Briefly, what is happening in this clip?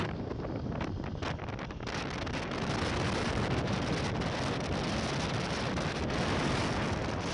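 Heavy wind buffeting the microphone of a phone carried on a moving motorbike, over the low drone of the engine and road.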